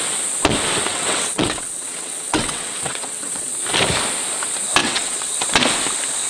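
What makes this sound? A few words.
chopping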